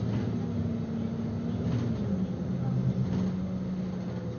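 City bus moving, heard from inside the passenger cabin: a steady low drive hum made of several tones, which shift in pitch about two seconds in.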